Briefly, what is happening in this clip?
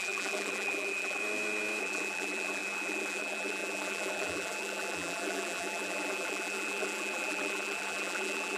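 Electric mixer grinder (mixie) with a steel jar running at full speed, wet-grinding coriander, mint leaves and green chillies with a little water into a paste.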